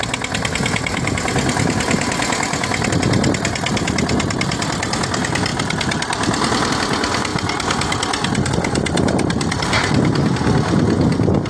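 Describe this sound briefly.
Eicher 242 tractor's diesel engine running steadily as the tractor drives.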